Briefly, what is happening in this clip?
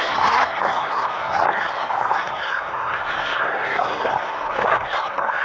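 Wind and road noise rushing past an action camera on a moving bike, unsteady and without a clear engine note.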